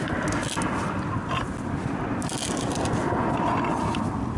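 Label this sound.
hand auger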